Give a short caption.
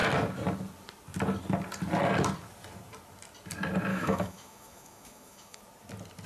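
K'nex plastic rods and connectors being handled and pushed together: four short spells of clicking and rattling plastic.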